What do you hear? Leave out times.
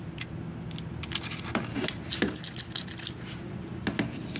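Bent steel paper clip clicking and scraping against a tiny screw in a plastic housing as it is used to work the screw loose.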